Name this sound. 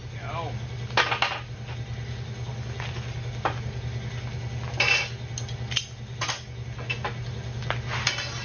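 plasma cutter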